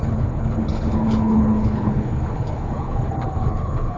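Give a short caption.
Tatra T3 tram running between stops.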